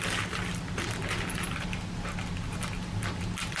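Clear plastic bag rustling and crinkling softly as it is handled, with a couple of sharp clicks near the end, over a faint low hum.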